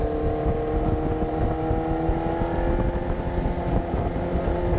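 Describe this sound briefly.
Motorcycle engine running under way at a fairly steady speed, its pitch slowly drifting.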